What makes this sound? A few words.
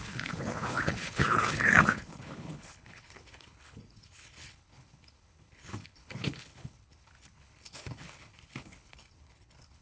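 puppy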